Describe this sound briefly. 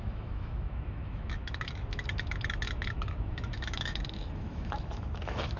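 Rust-Oleum aerosol spray paint can being shaken.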